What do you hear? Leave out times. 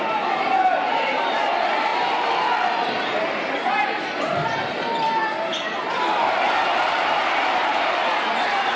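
Large crowd in a packed gymnasium during a basketball game: many voices talking and shouting at once, with a basketball bouncing on the hardwood court.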